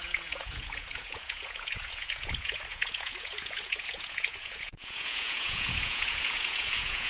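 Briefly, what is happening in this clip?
Irrigation water trickling steadily through flooded vegetable beds, with occasional low rumbles.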